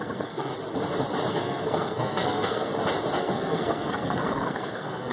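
Passenger train running into and through a rail tunnel: a steady rush of running noise with wheels clattering over the track.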